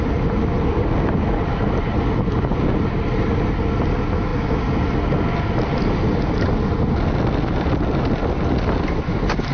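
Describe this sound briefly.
Steady rush of wind on the microphone of a camera mounted on a racing bicycle at race speed, with road and tyre noise underneath.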